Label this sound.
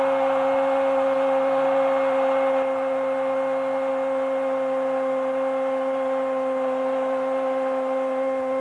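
commentator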